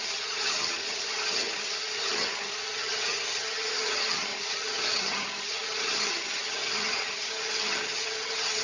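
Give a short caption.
An electric angle grinder with an abrasive disc sands a wooden axe handle: a steady whine over a hiss of abrasion.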